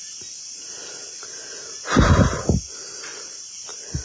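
Night insects chirring steadily in the background. About two seconds in comes a loud, short breathy rustling noise lasting under a second, and a softer one near the end.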